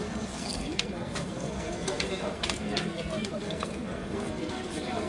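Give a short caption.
Many people talking at once, with scattered sharp clinks and knocks as glass candle holders and plastic crates are handled and set down on stone paving.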